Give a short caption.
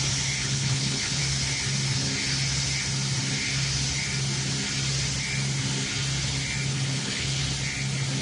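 CNC-converted Grizzly G0704 mill cutting aluminium with a small end mill.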